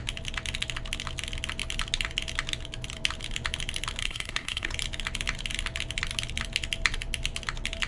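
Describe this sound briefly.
Continuous fast typing on an OC-62 mechanical keyboard with lubed Cherry MX Black linear switches, a full aluminium plate and GMK keycaps: a dense, unbroken stream of key clacks that starts at once.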